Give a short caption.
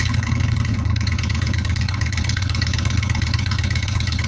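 Indian Springfield V-twin motorcycle on Rinehart Racing exhaust starting up.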